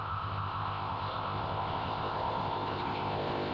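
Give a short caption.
A container freight train rolls past with a steady rush of wheels and wagons.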